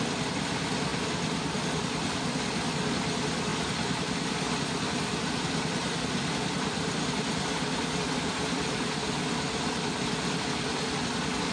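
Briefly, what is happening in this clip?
Mobile rice-milling machine (selep) running steadily, its engine and hulling machinery making a constant, unchanging drone.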